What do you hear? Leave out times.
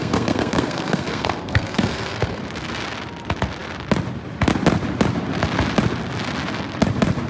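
Aerial fireworks display.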